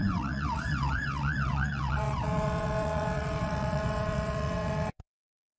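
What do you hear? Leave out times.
An engine revs up.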